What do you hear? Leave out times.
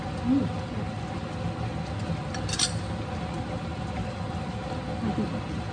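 Chicken liver, gizzard and heart adobo simmering in a nonstick pan, a steady bubbling noise with a low hum underneath.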